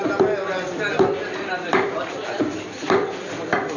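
A butcher's cleaver chopping raw meat on a wooden chopping block: about five sharp chops at irregular intervals, with voices chattering behind.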